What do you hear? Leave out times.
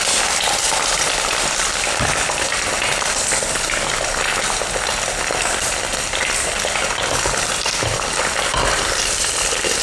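An egg cracked into hot oil in a nonstick pan: a couple of faint shell clicks.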